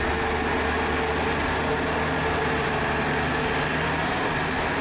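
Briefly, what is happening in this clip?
Shantui DH17B2 bulldozer's diesel engine running steadily and loudly.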